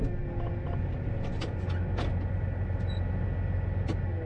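Diesel engine of a John Deere 8530 tractor running steadily, heard from inside the cab as a low drone, with a few light clicks about one and a half, two and four seconds in.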